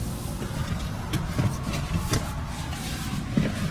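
A person climbing into the back seat of a two-door car: soft rustling and a few light knocks against the seat and trim, over a low steady rumble.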